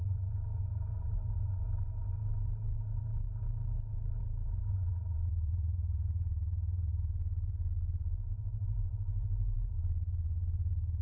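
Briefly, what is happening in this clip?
Polaris RZR side-by-side running along a rough dirt trail, its engine giving a heavy low rumble that swells and dips with the throttle.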